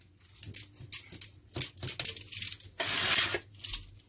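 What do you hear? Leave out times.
Pizza cutter wheel rolling and scraping across a metal pizza pan as it cuts through a thick savoury pancake: a series of scrapes and light metallic clinks.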